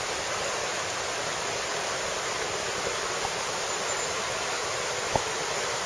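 Steady rushing of shallow river water running over rocks, with one short click about five and a half seconds in.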